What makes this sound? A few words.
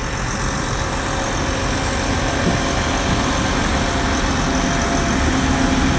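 farm machine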